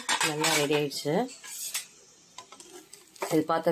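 A spoon scraping and knocking against a dark coated cooking pan as cooked rava upma is stirred. The scrapes and knocks come as a run of sharp clicks in the first two seconds, then it goes quiet.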